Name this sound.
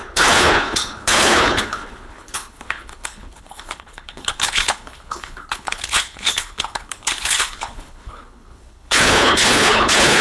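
shotgun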